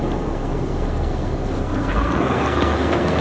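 Range Rover SUV's engine running with a low, steady rumble as the car pulls away slowly.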